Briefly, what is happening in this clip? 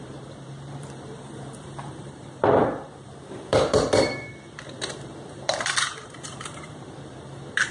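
Eggs being cracked against a ceramic bowl and the shells pulled apart, with a handful of sharp knocks, crackles and clinks of the bowls.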